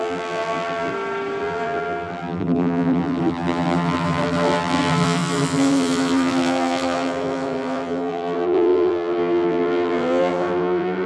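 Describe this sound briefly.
LMP prototypes and GT1 race cars driving past one after another, their engines revving up and down through gear changes with a few lifts and downshifts.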